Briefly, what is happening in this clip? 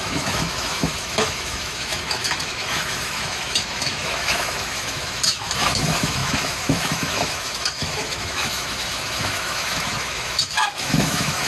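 Pieces of turkey neck sizzling as they sear in a pan, stirred and turned with a fork and a slotted spatula.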